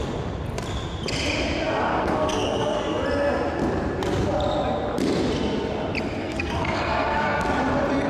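Badminton doubles rally: rackets strike the shuttlecock with sharp, irregular cracks while shoes squeak on the wooden gym floor, with players' voices in between, all echoing in a large hall.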